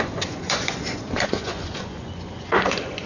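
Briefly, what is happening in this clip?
Scattered sharp clicks and clacks of parts and tools being handled in a car's engine bay.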